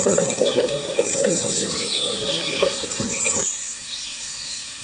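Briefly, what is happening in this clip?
Small birds chirping over a faint outdoor background.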